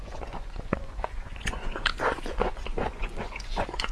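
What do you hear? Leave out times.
Close-miked eating of spicy beef knee bone: quick, irregular biting, crunching and chewing of gristly cartilage and tendon, in footage sped up to double speed.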